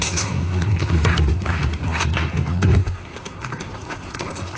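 Thick risotto simmering in a frying pan, with quick bubbling pops and the scrape of a silicone spatula, over a steady low hum that cuts off about three seconds in. Near the end, liquid is poured into the pan as it is stirred.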